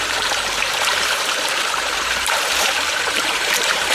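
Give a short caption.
Shallow rocky stream running steadily over stones, with a few brief splashes as a plucked duck is dipped and rinsed in the water.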